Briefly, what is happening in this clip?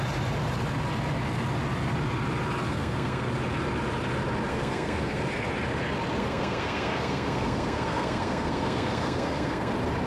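A line of CSX diesel-electric freight locomotives passing, their engines giving a steady low drone over the noise of the train on the rails.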